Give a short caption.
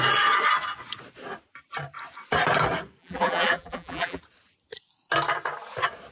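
Handling noise: a series of short rubbing and scraping strokes.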